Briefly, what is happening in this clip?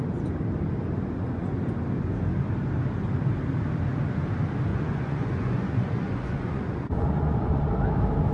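Steady rushing cabin noise of an Airbus A220-300 in flight, its Pratt & Whitney geared turbofan engines running.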